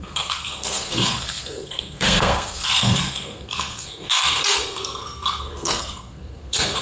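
Pastry wheel rolling through a sheet of shortcrust pastry on baking paper, with faint scraping and paper rustling. It comes as about eight short strokes with brief pauses between them.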